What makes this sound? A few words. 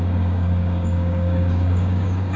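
rooster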